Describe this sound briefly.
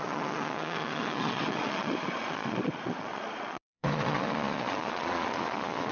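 Road traffic: cars driving past and idling on a busy street.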